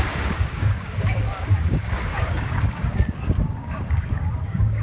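Small waves washing onto a sandy beach, with gusts of wind buffeting the microphone in a low, uneven rumble. Faint voices sit underneath.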